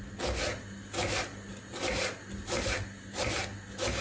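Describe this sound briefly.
Small kitchen knife slicing an onion into thin half-moon slices on a wooden cutting board, each cut ending in a tap of the blade on the board.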